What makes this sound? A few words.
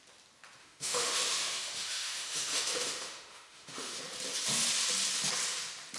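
puppies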